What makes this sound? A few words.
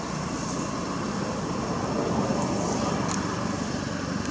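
engine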